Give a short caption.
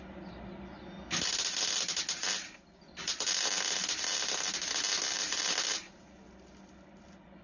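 MIG welder laying a plug weld through a hole in a steel panel: two short crackling blips.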